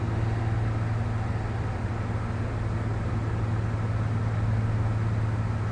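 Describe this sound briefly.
Steady low hum with a few faint higher tones above it, slowly swelling and easing in loudness.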